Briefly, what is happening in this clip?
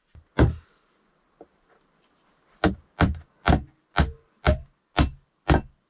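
Hammer blows on a wooden plank, driving nails into the board.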